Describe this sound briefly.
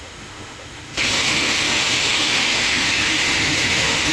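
High-volume flood coolant gushing from a 3D-printed spray head around a CNC mill spindle and splashing across the table.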